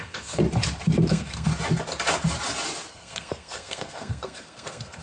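Spaniel puppy scrabbling among rope toys on a hard floor: claws clicking and light thumps, busiest in the first half, then quieter.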